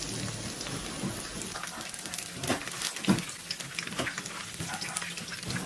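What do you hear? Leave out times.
Lumpia spring rolls deep-frying in hot oil in a wok: a steady crackling sizzle.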